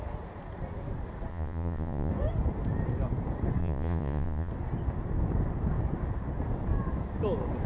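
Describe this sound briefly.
Wind buffeting the microphone of a head-mounted action camera: a steady low rumble.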